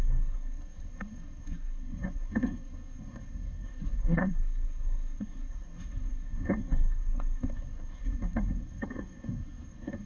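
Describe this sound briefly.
Small fiberglass boat on open water: water lapping at the hull over a low rumble, with scattered knocks and thumps from the hull and gear.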